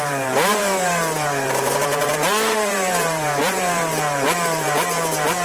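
Two-stroke Yamaha YZ motocross bike engine revved in a series of quick throttle blips. Each one jumps up sharply and falls back toward idle, and they come quicker in the last couple of seconds.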